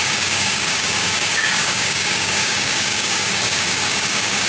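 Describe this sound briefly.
Onion-and-spice masala sizzling in hot ghee in an aluminium pot while a metal slotted spoon stirs it, with a couple of sharp knocks of the spoon on the pot.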